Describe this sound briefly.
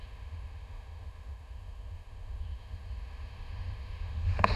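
Wind rushing over the action camera's microphone in a paraglider's airflow: a steady low rumble.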